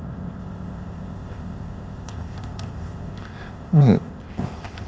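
Scattered computer keyboard and mouse clicks over a steady low hum, with one short louder sound falling in pitch about four seconds in.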